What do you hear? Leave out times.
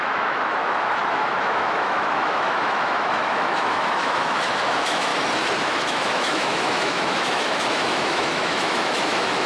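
New York City Subway train running over the Williamsburg Bridge's steel track structure: a loud, steady rumble and rattle of wheels on rails.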